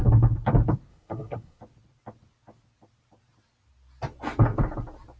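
Footsteps walking away and fading, about two a second, then a short quiet stretch. Near the end come louder knocks and thumps close by as someone comes back and handles things near the microphone.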